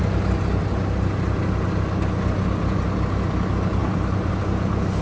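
Heavy diesel dump truck engine running steadily at low revs with an even low throb. A brief hiss near the end.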